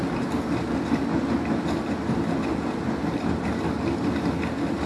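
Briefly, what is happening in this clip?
Beko WTK104121W front-loading washing machine on a drum clean cycle: the empty drum turns steadily, churning and sloshing sudsy water, over a steady hum from the machine.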